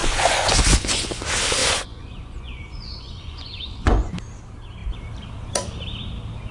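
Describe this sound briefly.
Soft rushing outdoor ambience with faint chirps, cutting off sharply to a quiet room.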